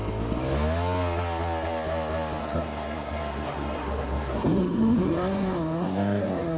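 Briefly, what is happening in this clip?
Beta 300 RR two-stroke dirt bike engine revving up and down in repeated short throttle bursts, working at low speed over rocky ledges.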